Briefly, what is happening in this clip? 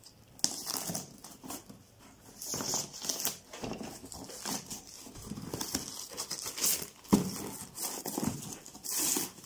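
Plastic shrink wrap being torn and crinkled off a cardboard box, with irregular rustling and scraping of cardboard and plastic as the box is opened.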